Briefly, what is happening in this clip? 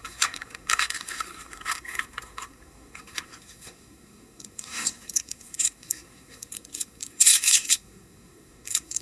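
Hands handling a blue cat-shaped case: scraping, rubbing and clicking in irregular bursts.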